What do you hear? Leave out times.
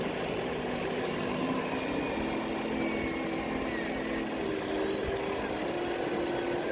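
Small electric gear motors of a Huina remote-control toy excavator whining as its boom, arm and bucket move. The whine starts and stops several times and slides up and down in pitch as the motors take load.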